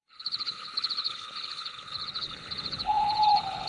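Forest ambience of birds, starting a moment in: short, rapid, high-pitched chirping trills repeating in quick series. About three seconds in comes a single whistled call that falls slowly in pitch.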